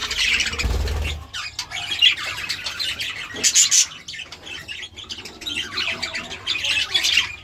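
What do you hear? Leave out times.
Budgerigars chattering and warbling without a break, a dense run of quick high-pitched chirps and calls, with occasional low rumbles underneath.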